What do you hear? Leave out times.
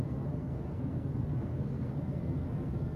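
Airliner cabin noise in flight: a steady low rumble of engines and airflow that holds even throughout.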